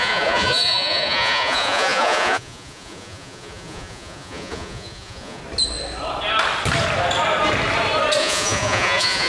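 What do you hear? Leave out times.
Sounds of a basketball game in a school gym: voices of spectators and players with a basketball bouncing on the hardwood floor, echoing through the hall.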